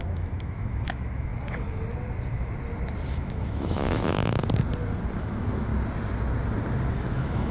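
Handheld phone microphone picking up handling clicks and rubbing over a steady low outdoor rumble, with one brief, loud rustling noise about halfway through.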